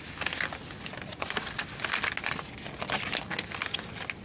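A paper LEGO instruction sheet being folded up by hand, the paper crinkling with many quick, irregular crackles.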